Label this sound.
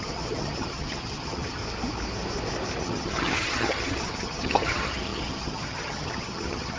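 sea waves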